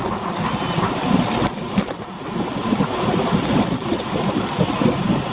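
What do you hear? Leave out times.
Wind rumbling and buffeting over the microphone of a handlebar-mounted camera on a road bike at racing speed, mixed with tyre and road noise, in uneven surges.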